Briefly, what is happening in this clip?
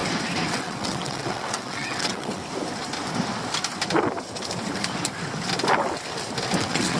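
Wind buffeting the microphone over water lapping at a small open boat.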